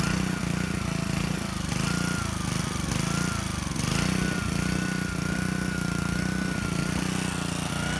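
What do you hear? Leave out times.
Honda GCV160 single-cylinder four-stroke engine running steadily, driving an outboard lower unit through a shaft coupler, with a high wavering whine over the engine note.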